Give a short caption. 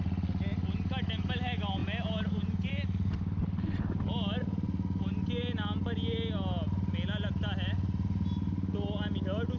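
Royal Enfield motorcycle engine running steadily at low speed, with people's voices over it.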